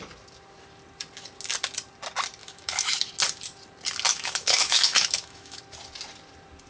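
Hands working at a plastic Surprizamals blind-ball toy capsule, its plastic crackling and crinkling in a quick run of clicks for about four seconds, then a few fainter ones.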